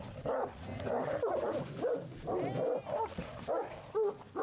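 Two large dogs fighting, snarling and barking in rapid short bursts.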